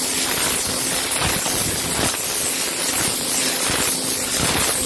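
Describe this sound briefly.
Pressure washer's jet of water spraying onto a concrete patio with a steady hiss, blasting embedded dirt off the surface. A faint low hum sits under it for the first part.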